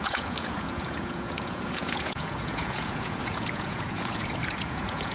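Shallow seawater lapping and trickling against shoreline rocks, with one brief sharp splash about a third of a second in as the released grunt is dropped back into the water.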